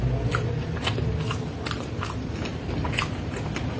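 Close-miked chewing of a mouthful of chow mein noodles, with irregular sharp mouth clicks every half second or so.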